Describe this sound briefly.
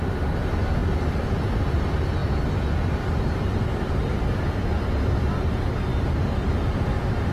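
Steady flight-deck noise of a Boeing 747 on final approach: a low airflow and engine rumble, even throughout, with a faint steady whine above it.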